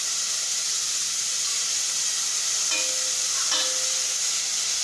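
Grated onion and garlic sizzling in oil in a stainless steel pot, a steady frying hiss that carries on with the burner switched off. A spoon stirs, with a couple of light knocks on the pot about three seconds in.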